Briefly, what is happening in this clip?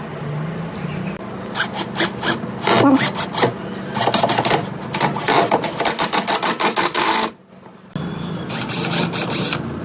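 Cordless impact driver driving screws into pine boards in several bursts of rapid hammering, with knocks and clatter of boards and clamps being handled between them.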